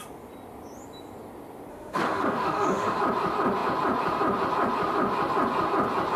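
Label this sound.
car starter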